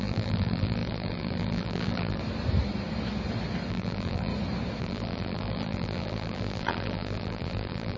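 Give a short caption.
A tractor engine heard from a distance.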